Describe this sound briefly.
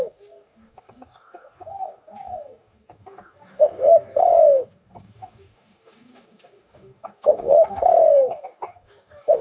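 Spotted dove cooing.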